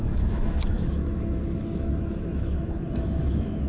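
Steady low rumble with a faint steady hum from a bow-mounted electric trolling motor holding the boat in place on Spot-Lock. Two sharp clicks, one right at the start and one just under a second later, come as the spinning rod and reel are swung out in a pitch.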